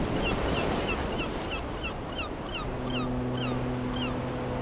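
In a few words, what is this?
birds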